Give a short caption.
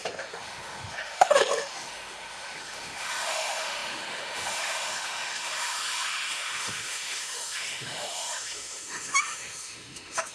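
Pieces of chicken frying in a metal kadai over a wood fire.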